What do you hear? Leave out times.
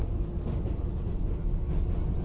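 An R188 subway train running, heard from inside the car: a loud, steady low rumble of wheels on rail.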